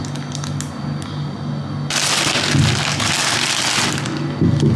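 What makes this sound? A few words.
plastic bag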